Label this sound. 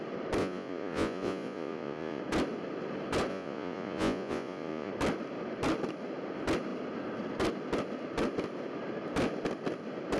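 fireworks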